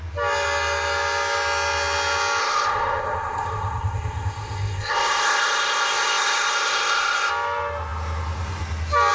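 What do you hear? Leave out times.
Locomotive air horn sounding two long blasts, a short one and a final long one (the grade-crossing signal) over a steady low engine rumble.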